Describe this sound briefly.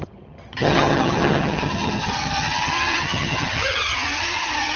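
Small FPV quadcopter's motors whining on broken propellers, several tones wavering up and down together.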